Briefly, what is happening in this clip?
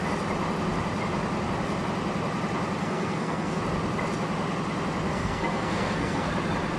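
GE B32-8 diesel-electric locomotive's 12-cylinder engine idling with a steady low hum.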